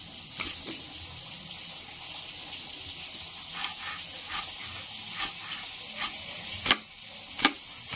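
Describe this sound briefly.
Knife chopping onions on a cutting board.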